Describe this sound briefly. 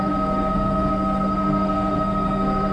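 Steady drone of a news helicopter heard from inside the cabin: an even hum with several constant whining tones above it, unchanging throughout.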